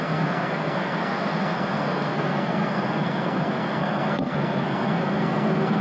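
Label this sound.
tyre blowout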